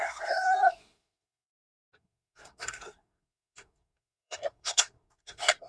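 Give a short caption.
Hollow aluminium profiles knocking and clinking against each other and the concrete floor as a cabinet top frame is put together, with sharp snaps of a hand pop-rivet gun.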